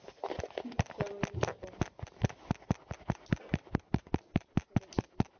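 A rapid, evenly spaced run of sharp taps, about five a second, beginning about half a second in.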